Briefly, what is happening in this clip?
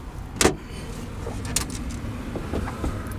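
Scattered clicks, taps and knocks of plastic and metal parts being handled in a hybrid battery compartment.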